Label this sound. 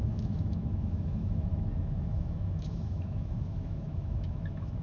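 road traffic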